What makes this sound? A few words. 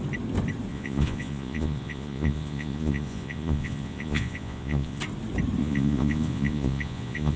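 turn signal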